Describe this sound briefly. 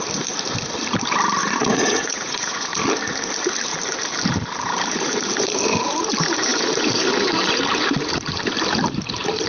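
Underwater sound picked up by a camera submerged in the sea.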